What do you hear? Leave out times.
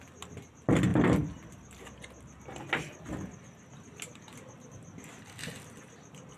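Kitchen items being handled on a tabletop: a glass coffee jar with a plastic lid is set down and picked up, giving a few sharp knocks and clinks with smaller clicks and rustles between.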